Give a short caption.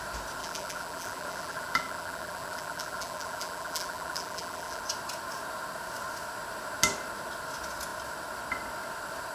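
Small kitchen knife peeling potatoes over a metal pan: sparse light clicks and ticks.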